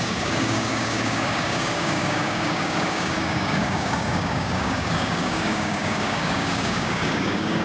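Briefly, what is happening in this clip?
Big diesel engines of a Caterpillar 992G wheel loader and a Caterpillar 777C haul truck running steadily, with a high whine that wavers in pitch above the engine note.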